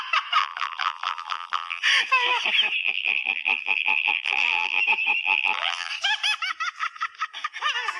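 Men laughing hard, a rapid run of ha-ha-ha cackles with a long high-pitched laugh held in the middle.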